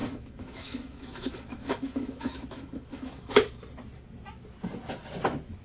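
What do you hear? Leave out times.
Clear plastic card holders and a small cardboard card box being handled and set down on a table: a string of sharp clacks and knocks.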